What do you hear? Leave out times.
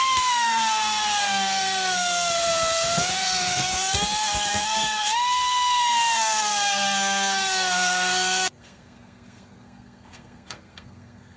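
Sheet-metal patch being welded in with a run of short crackling tack welds over a steady electrical hum.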